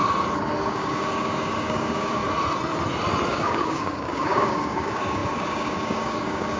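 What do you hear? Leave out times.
Sur-Ron electric dirt bike cruising on pavement: a steady high electric-motor and drivetrain whine over wind and tyre rush.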